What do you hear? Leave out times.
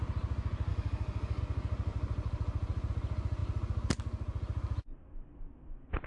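Small motor scooter engine running steadily as it is ridden, with wind and road noise.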